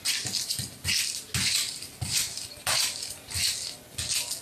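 Knife slicing a ripe plantain held in the hand into rounds over a bowl: a faint, short snick about every two-thirds of a second, one per cut, as each round comes off.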